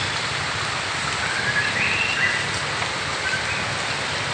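Outdoor forest ambience: a steady hiss, with a few short, high whistled notes in the middle.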